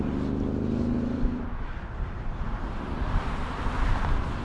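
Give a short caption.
Heavy diesel truck engines.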